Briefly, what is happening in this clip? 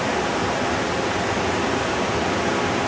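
A mountain stream running over boulders: a steady, even rush of water.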